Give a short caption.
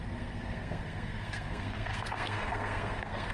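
A 4WD's engine running at low speed with revs rising and falling as it drives down a dirt track and into a shallow creek, water splashing and sloshing around the wheels.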